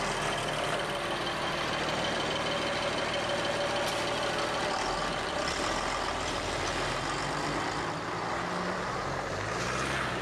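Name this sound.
crossing bell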